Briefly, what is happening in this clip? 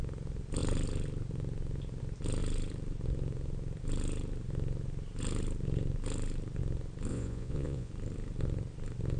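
Domestic cat purring continuously.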